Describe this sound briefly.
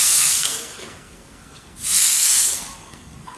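Bamboo-twig broom sweeping a dusty concrete yard.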